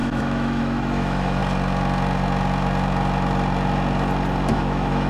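Steady hum of an egg incubator's fan and motor running, with one faint tap about four and a half seconds in.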